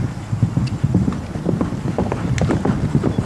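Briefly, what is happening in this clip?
A horse's hooves thudding on grass turf at a canter: a run of dull thuds with occasional sharper clicks.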